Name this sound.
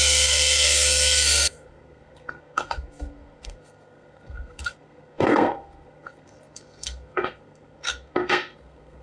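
polishing motor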